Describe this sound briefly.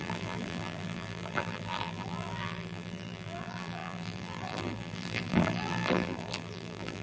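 Hand work on a diesel engine's timing belt cover.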